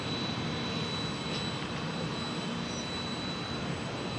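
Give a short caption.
Union Pacific passenger cars rolling away along the track: a steady rumble and rush of wheels on rail.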